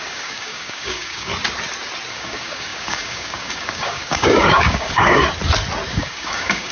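Maremma-Abruzzese sheepdog giving two gruff, growly vocal bursts back to back, about four and a half seconds in, over scattered drips of rain.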